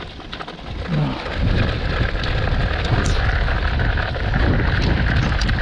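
Mountain bike riding down a wet dirt trail: a low rumble of wind buffeting the handlebar camera's microphone and tyres rolling over the ground, with frequent small clicks and rattles from the bike. The rumble gets much louder about one and a half seconds in.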